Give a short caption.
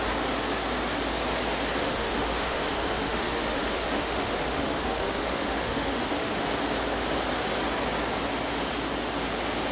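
Steady hiss and rumble of aircraft jet-turbine noise across an airport apron, with a faint constant hum underneath.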